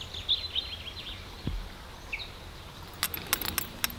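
A bird chirping in a rapid run of short, high notes over faint outdoor background noise, stopping about a second in, with one more chirp later. Near the end, light metallic clicks and jingles of a bunch of keys being shaken.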